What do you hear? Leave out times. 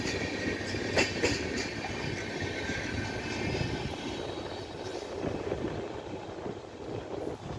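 Indian Railways express train's LHB coaches rolling past, wheels clattering over rail joints in clusters of sharp clicks over a steady rumble.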